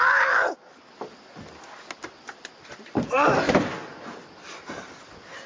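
Young men yelling during rough wrestling on a wooden deck: a loud wordless shout at the start and another about three seconds in, with scattered knocks and bumps of bodies and chairs in between.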